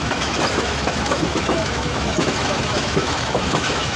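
Passenger train running at speed, heard from on board: a steady rumble and hiss of wheels on the track, with irregular clicks and clacks as the wheels cross rail joints and points.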